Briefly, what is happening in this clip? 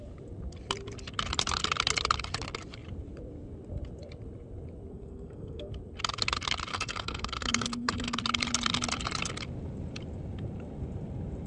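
Typing on a computer keyboard.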